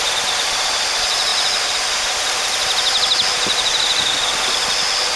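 Crickets singing: a steady high trill, with a faster run of pulsed chirps about halfway through and again at the end, over a steady hiss.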